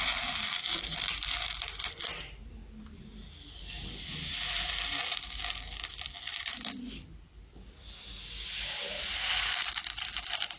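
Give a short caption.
Flat wooden spoon slicing down through packed kinetic sand, about six slow cuts. Each cut is a gritty crunching hiss that swells and ends with sharp crackles as the sand breaks away.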